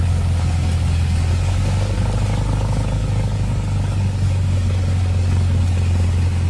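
Cessna 172's piston engine and propeller running steadily on the ground after landing, a loud low drone heard from inside the cabin.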